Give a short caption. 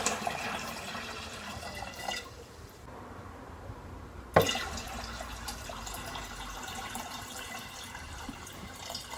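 Water poured from a glass bottle into a large plastic jar of crushed grapes, splashing in three pours separated by short pauses.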